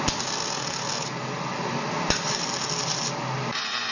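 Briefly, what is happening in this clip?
MAG welding arc crackling and sizzling as the torch runs a bead on thin steel plate, in several separate runs.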